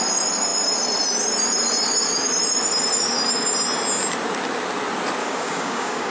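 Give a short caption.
Korail Line 1 electric multiple unit rolling along the platform and slowing.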